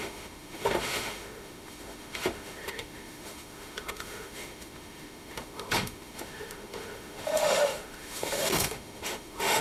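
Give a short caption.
Plastic housing of a Singer Graflex Study Mate II filmstrip viewer being handled as its cover is fitted back on: scattered sharp clicks and knocks.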